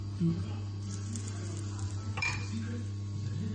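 A drop of tempura batter sizzling faintly in shallow vegetable oil in a frying pan, the oil not yet hot enough to brown it, over a steady low hum. One sharp click comes near the end.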